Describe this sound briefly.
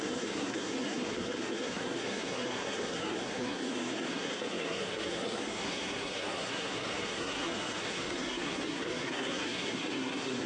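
Jet airliner engines running, a loud steady rushing noise with a low hum that shifts in pitch a few times.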